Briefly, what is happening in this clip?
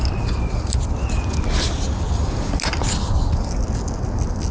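A spinning reel being cranked on a light rod during a lure retrieve: a faint whir with scattered sharp clicks of the reel and handling, over low wind rumble on the microphone.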